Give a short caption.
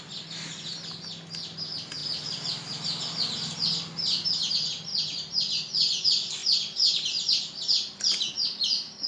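Birds chirping.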